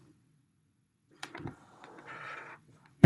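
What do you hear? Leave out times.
Handling noise close to the microphone.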